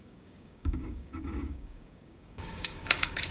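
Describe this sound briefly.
Hands handling a plastic spork, with small clicks and scratchy rustles.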